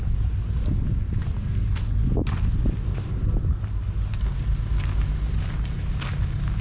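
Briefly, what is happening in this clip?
Wind buffeting a GoPro HERO8's microphone: a steady low rumble, with a few faint clicks and knocks scattered through it.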